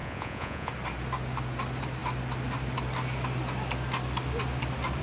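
Carriage horse's hooves clip-clopping on the road at a steady walking pace, about three strikes a second, over a steady low rumble.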